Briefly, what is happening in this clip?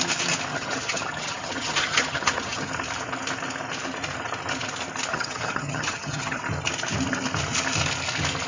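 Pork braising in soy sauce bubbling at a boil in a metal pot, a dense crackle of bubbles.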